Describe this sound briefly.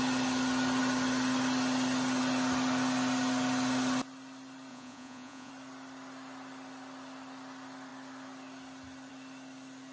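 RevAir reverse-air dryer running: its suction motor gives a steady hum under a rush of air drawn through the hose and wand.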